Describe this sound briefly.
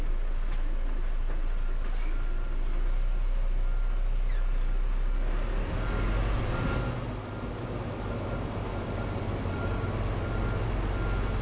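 Semi-truck's diesel engine running steadily.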